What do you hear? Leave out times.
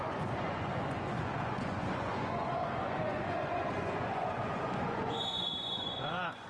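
Youth basketball game in a gym hall: the ball bouncing on the hardwood court under steady spectator chatter, with a few short high squeaks.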